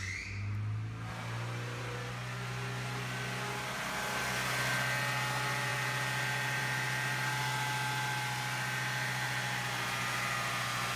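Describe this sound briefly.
Audi 80 B3's 1.8-litre PM four-cylinder petrol engine running just after starting.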